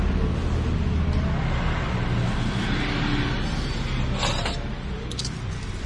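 A steady low rumble, like traffic or a running motor, under a few sharp clinks of dishes on a counter about halfway through and near the end.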